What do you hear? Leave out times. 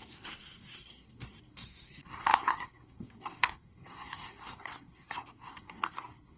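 Paper stickers being shuffled and handled in short scattered rustles and light clicks.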